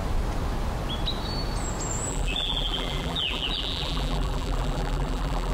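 A few high bird chirps and short trills between about a half and three and a half seconds in, over a steady low outdoor background rumble.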